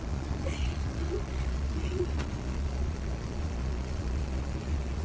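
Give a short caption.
Semi truck's diesel engine idling steadily, a low even hum.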